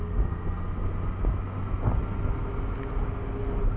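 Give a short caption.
Motorcycle engine running at steady road speed, heard through a microphone tucked in foam inside the rider's helmet, with a constant low wind rumble underneath.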